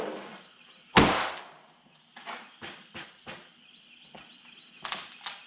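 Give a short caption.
Wooden 2x4 boards knocking and thudding as they are set down and laid out on a plywood sheet.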